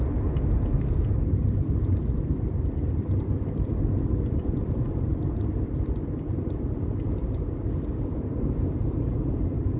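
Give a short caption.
Steady low rumble of a car driving along a highway, heard from inside the cabin: tyre and engine noise.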